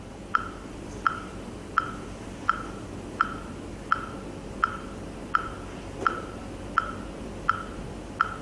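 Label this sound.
metronome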